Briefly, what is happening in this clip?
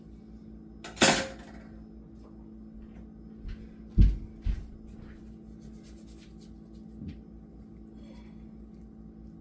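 Handling noises from working on a small plastic pigment bottle with a clogged tip.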